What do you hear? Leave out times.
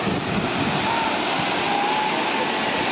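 Steady roar of a tall waterfall close by, with gusty wind and spray buffeting the microphone.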